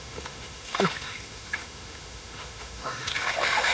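Hands sloshing and splashing through shallow muddy water while groping in the mud, with one sharp plop about a second in and a longer burst of splashing near the end.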